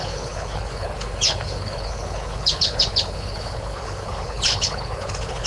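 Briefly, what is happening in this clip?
Wild birds calling.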